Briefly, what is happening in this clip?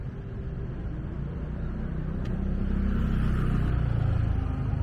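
Street traffic.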